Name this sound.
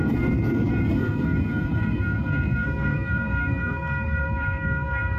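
train, crossing bell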